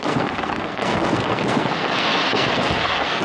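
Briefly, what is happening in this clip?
Fireworks display: aerial shells bursting in many sharp bangs, one after another, over a dense, continuous crackle that runs without pause.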